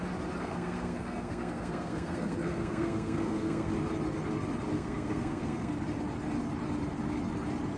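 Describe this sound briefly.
Steam traction engine running along the road, heard from its footplate: a loud, steady mechanical running noise with a humming tone.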